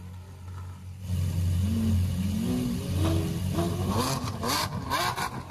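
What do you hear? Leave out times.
Lamborghini Aventador V12 with an aftermarket exhaust idling.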